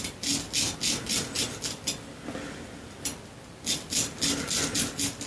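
Straight razor scraping through beard stubble on a lathered cheek in short, quick strokes. A run of about seven faint scrapes comes first, then a single one, then another run of about six.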